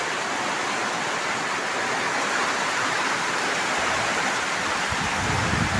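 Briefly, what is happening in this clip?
Steady rain falling, an even hiss throughout.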